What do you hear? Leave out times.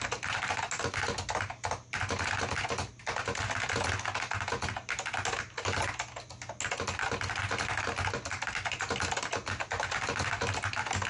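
Fast, steady typing on a 1989 Apple Extended Keyboard II with Alps SKCM Salmon switches and Apple Alps keycaps: a dense run of key clacks, broken by brief pauses a few times.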